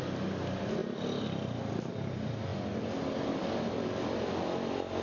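Motor vehicle engine running steadily, a continuous low droning hum of roadside traffic.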